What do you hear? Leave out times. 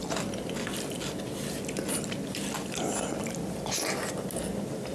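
Close-miked eating sounds: a man chewing and smacking his lips on hand-fed mouthfuls of rice mixed with dal and aloo chokha, with many short, sharp mouth clicks scattered over a steady low hum.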